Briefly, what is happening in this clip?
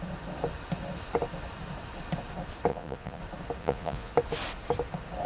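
Ballpoint pen writing on graph paper: quick, irregular scratches and ticks of the tip as the letters are drawn.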